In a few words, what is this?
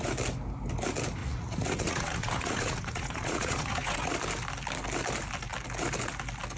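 turntable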